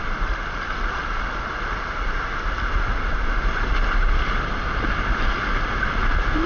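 Fast river current rushing past an inflatable raft: a steady hiss of moving water, with low wind rumble on the microphone.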